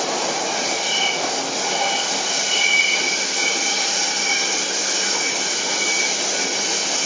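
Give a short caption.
Stockholm Metro C6 subway car heard from inside the car while running, with a steady high wheel squeal and rail rumble.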